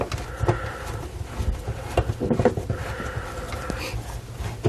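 Phillips screwdriver turning a screw out of a plastic roof-vent trim ring: small clicks and creaks from the tip working in the screw, with two brief squeaks about half a second in and again near the middle.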